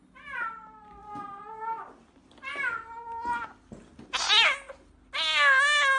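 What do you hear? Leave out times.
Kittens crying out while being given injections.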